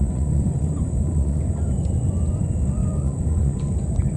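Outdoor ambience: a steady low rumble with a steady high-pitched whine over it, and a few faint short chirping calls.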